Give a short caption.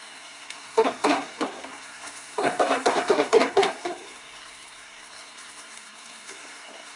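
Paratha frying in oil in a nonstick frying pan.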